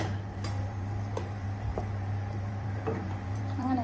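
Wooden spatula stirring and scraping drumstick leaves and egg in an aluminium kadai, with a few sharp knocks against the pan and a light sizzle, over a steady low hum.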